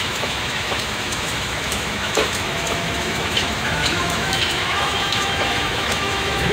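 Light rain falling steadily, an even patter with many small scattered drop ticks. A few faint steady tones come in over the second half.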